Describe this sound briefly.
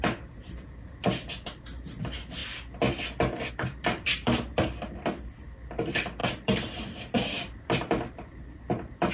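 Kitten's paws batting a string against the side of a cardboard box: irregular soft taps and knocks on the cardboard, coming in quick flurries with short pauses between.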